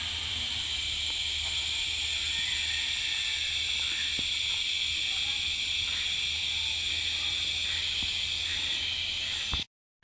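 A chorus of forest insects droning steadily in high, even bands, with a fine rapid pulsing in the highest band, over a low rumble and a few faint ticks. The drone cuts off suddenly near the end.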